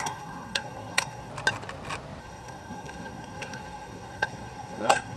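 Clinks and knocks of the Trangia Mini's metal pot, pan and parts being handled and set down, with a few light taps in the first half and a louder knock near the end.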